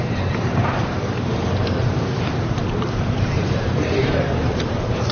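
Indistinct background chatter over a steady low hum, with a few faint clicks.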